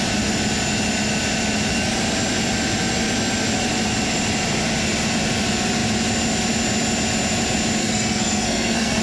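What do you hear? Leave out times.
Detroit Diesel 6V92 two-stroke V6 diesel engine running steadily at an even speed, heard up close in the engine bay, with a steady high whine over the deep engine note.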